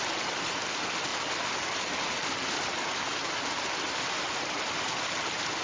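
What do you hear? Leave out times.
Fast river current flowing and splashing through turbulent white water: a steady, even rush of water.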